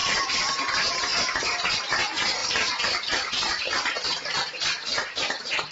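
Large theatre audience applauding: loud, dense clapping that thins out near the end.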